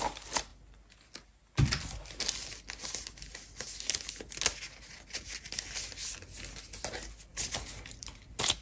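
Polymer banknotes crinkling and rustling as a bundle of Bank of England notes is pulled from a wallet and handled, with small clicks and taps. It falls almost quiet for a moment about half a second in, then the rustling starts again suddenly.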